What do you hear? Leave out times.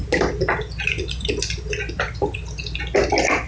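Chicken stock poured into a pan of canned green beans, liquid splashing and dripping in short bursts.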